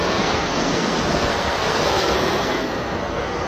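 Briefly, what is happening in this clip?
Small surf breaking and washing up a sand beach.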